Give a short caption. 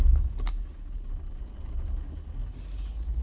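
Jeep running in four-wheel drive as it climbs an off-road trail: a low rumble that swells and eases several times.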